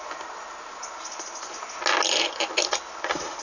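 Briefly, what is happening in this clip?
Handling noise: fingers scraping, tapping and knocking against a phone close to its microphone, in irregular bursts separated by quiet stretches.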